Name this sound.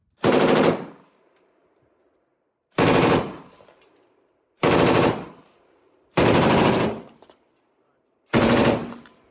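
machine gun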